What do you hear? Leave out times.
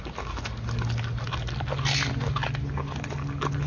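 Dog chewing and crunching a raw salmon head: irregular wet bites and bone crunches throughout. A low hum comes and goes in stretches underneath.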